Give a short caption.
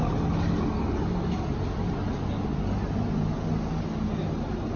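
Small motorcycle engines idling together: a steady low running.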